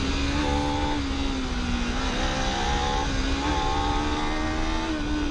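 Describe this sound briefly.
Motorcycle engine running hard along a winding road. Its pitch climbs slowly and drops back several times as the bike speeds up and slows into corners, over a steady low wind rush.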